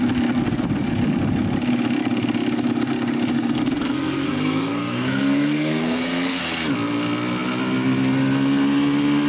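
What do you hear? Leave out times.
Motorcycle engine running under way, its pitch rising with the revs and dropping back several times as the bike speeds up and slows.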